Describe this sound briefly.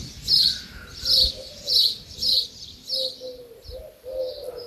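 Birds.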